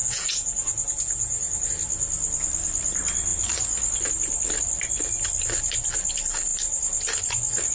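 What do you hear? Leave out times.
Crickets chirring in one steady high trill, with close hand-eating sounds over it: fingers mixing rice on a plate and chewing, broken by short sharp clicks.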